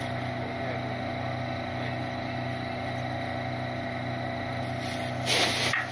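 Load Master Legacy rear-loader garbage truck idling with a steady hum. A brief loud noise about five and a half seconds in.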